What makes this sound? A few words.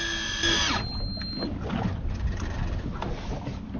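electric reel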